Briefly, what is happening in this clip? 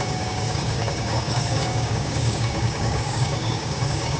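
Ginger milk tea boiling in a metal pan on a lit gas burner: a steady low rumble of flame and bubbling.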